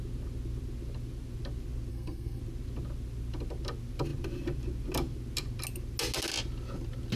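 Small screwdriver working a screw out of a 3D printer's hotend cooling-fan mount: faint ticks, then sharp metallic clicks and a brief rattle about six seconds in.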